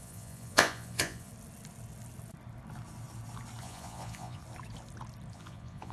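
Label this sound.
boiling pot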